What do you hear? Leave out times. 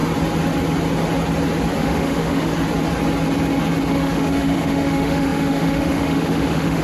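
Mori Seiki ZT 1000Y CNC lathe running idle.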